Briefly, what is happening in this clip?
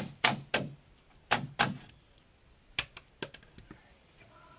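Wooden mallet knocking on the edge of a fiberglass half hull to work it loose from its mold.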